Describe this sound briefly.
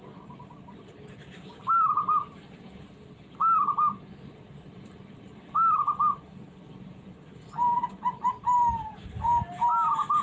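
Zebra dove (perkutut) singing.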